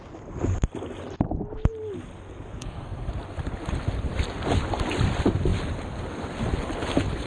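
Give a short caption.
River rapids rushing and splashing against a kayak's hull close to the microphone, with choppy slaps of water.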